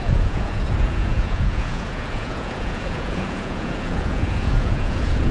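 Wind buffeting the microphone of a camera riding along on a moving bicycle, a low rumble that eases off in the middle and grows louder again near the end.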